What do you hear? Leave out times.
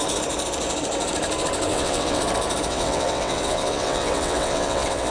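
16mm-scale live steam garden locomotive running with a train of hopper wagons: a steady hiss of steam with a rapid, fine ticking.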